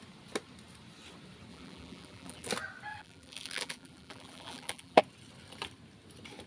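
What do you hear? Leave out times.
Scissors snipping through a cardboard shipping box and the cardboard being torn open by hand: scattered sharp snips with a few louder bursts of tearing and rustling.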